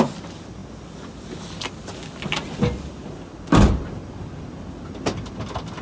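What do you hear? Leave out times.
Scattered clicks and knocks from a parked 1991 Mitsubishi Pajero before its engine is started.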